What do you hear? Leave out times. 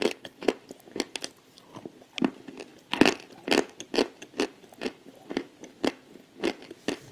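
Close-miked biting and chewing of hard clay coated in wet grey clay.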